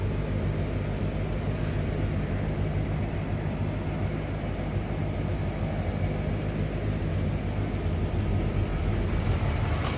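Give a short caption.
2009 GMC truck engine idling steadily.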